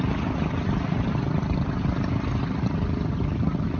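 Wind buffeting the phone's microphone in a steady low rumble, over the soft wash of small waves lapping at the shoreline.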